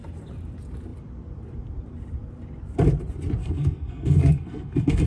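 Three loud, short knocks or clunks, the first about two and a half seconds in and the others over the next two seconds, over a low steady rumble.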